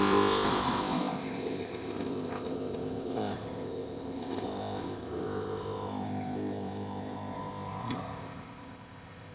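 Small engine of a 50 cc gas stand-up scooter, loud and high-revving as it passes close by. It then drops away, climbs steadily in pitch as the scooter accelerates, and fades into the distance after the throttle comes off.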